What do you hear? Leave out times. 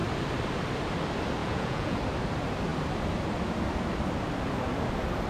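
Steady rushing of a waterfall, a loud even hiss and roar of falling water.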